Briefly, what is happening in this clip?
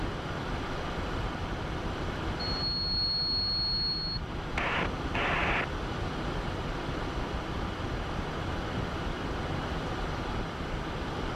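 Steady in-flight cockpit noise of a Cessna Citation Bravo: airflow and its twin Pratt & Whitney PW530A turbofans, a constant rushing hum.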